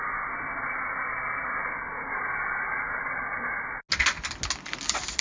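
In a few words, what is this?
spray can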